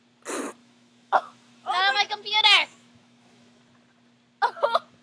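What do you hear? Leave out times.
Teenage girls' wordless disgusted reactions to tasting pureed peas baby food.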